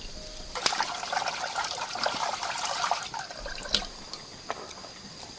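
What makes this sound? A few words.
pouring water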